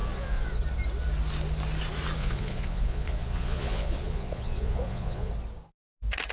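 Outdoor hillside ambience: a steady low rumble with faint, scattered bird chirps and a few short rustles of grass and clothing as a person kneels and lies down on the slope. The sound cuts off suddenly about five and a half seconds in, followed by one brief burst of noise and then silence.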